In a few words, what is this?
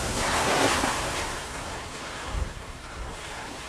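waves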